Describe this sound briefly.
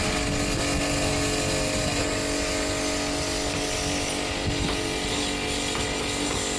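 Pressure washer running steadily while its jet hisses against the ribbed steel roof sheets, with a few sharp ticks.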